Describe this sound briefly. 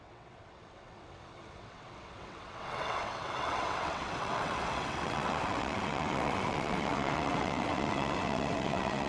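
Multi-car electric passenger train passing at speed.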